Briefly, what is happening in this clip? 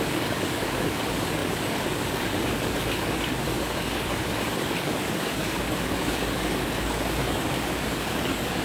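Heavy rain pouring steadily.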